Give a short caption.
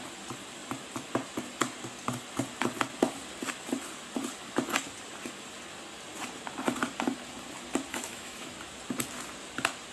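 A metal spoon breaking up and crunching through dried, cracked clay chunks in a plastic tub. First a brief gritty rustle.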